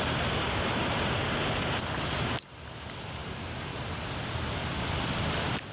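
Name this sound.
rushing noise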